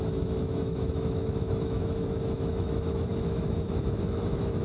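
Ford GT's 5.4-litre V8 held at full throttle in top gear at over 210 mph, heard from inside the cabin. It is a steady drone mixed with heavy wind and road roar, with no gear change.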